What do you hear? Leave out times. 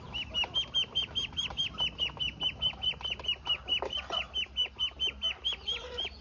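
Muscovy ducklings peeping in runs of quick, high repeated calls, with short clicks of bills pecking grain against a metal basin.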